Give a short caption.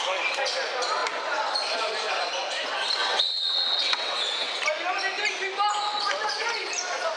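Basketball bouncing on a wooden court in a large indoor hall, with players and spectators calling out and talking throughout.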